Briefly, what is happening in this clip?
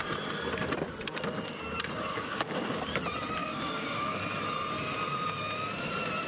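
A Fisher-Price Power Wheels Tow Mater 12-volt ride-on truck driving along: a steady high whine from its electric drive motors and gearboxes over the rumble of its hard plastic wheels on pavement.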